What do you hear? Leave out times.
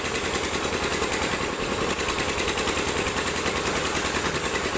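Gas cutting torch burning steadily as it cuts through thick steel plate: a continuous hiss with a steady hum underneath.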